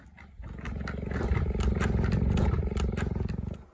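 A big cat's low, finely pulsing vocalisation that swells to its loudest about two and a half seconds in and cuts off suddenly just before the end, with sharp clicks over it.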